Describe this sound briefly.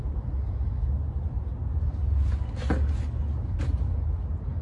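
Steady low outdoor rumble, with a few faint knocks and rustles from a heavy canvas paddleboard backpack being handled.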